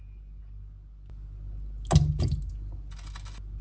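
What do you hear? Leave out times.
Kitchen handling sounds at a stainless-steel stockpot of water.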